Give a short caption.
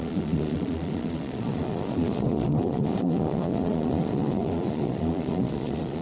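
Rolling thunder rumbling over steady rain during a severe thunderstorm.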